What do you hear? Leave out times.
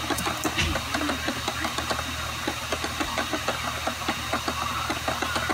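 Laptop optical drive reading the ReactOS live CD while the system boots: rapid, irregular clicking over a low steady hum.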